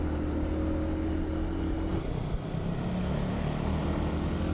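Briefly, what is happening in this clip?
Honda TMX 125 motorcycle's single-cylinder four-stroke engine running steadily under way.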